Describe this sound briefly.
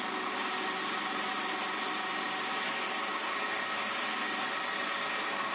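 A few clicks and knocks as the workpiece is set in the vise.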